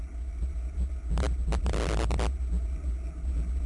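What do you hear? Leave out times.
Wind rumbling on a bicycle-mounted camera's microphone while riding in a road race, with scattered sharp knocks and rattles from the mount over road bumps.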